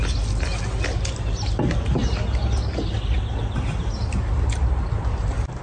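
Eating sounds: scattered clicks of chewing and lip smacking, and fingers mixing rice on steel plates, over a low steady rumble that drops away about five and a half seconds in.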